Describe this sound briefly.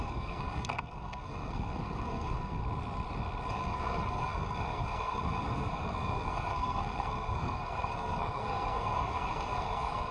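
Wind buffeting the microphone of a camera on a moving bicycle.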